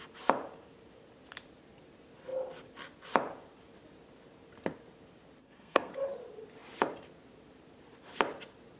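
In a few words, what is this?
knife chopping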